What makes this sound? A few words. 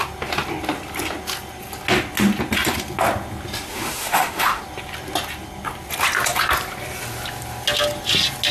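water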